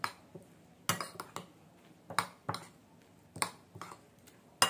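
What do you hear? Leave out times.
Metal spoon clinking against a ceramic bowl while stirring a wet mixture of grated potato and beaten egg.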